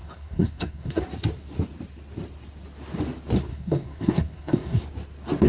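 Foam packing and a cardboard box being handled: irregular rustles, creaks and light knocks, with one louder knock near the end.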